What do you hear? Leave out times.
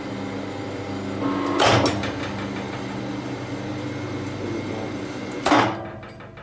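Electric rebar bender running a bend cycle.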